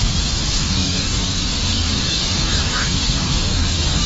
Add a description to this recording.
in the Park, Cicada cry, traffic sound, Retired elderly and women